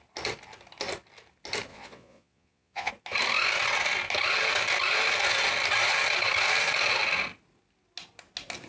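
Toy RC monster truck's electric drive motor and plastic gears running with a steady high whine for about four seconds, from about three and a half seconds in, as its wheels spin freely in the air. Before it and near the end come a few light plastic clicks from the handset and the toy being handled.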